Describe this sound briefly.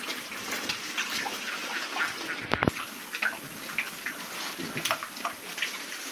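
Pigs eating sweet potato tops: wet chewing and munching, leaves rustling and many small scattered clicks.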